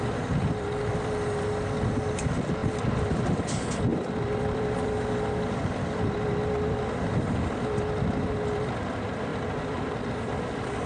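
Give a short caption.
Scania truck's engine running to drive its timber crane, with a steady hydraulic whine that comes and goes as the crane moves, while the grapple unloads split firewood.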